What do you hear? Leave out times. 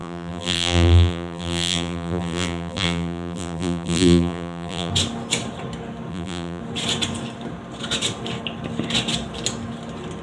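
Peeled raw potatoes being cut into fries.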